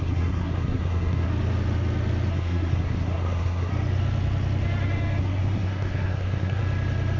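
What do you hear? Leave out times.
Universal U445 tractor's four-cylinder diesel engine running loudly, heard from inside the cab.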